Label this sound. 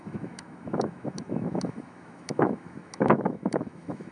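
wind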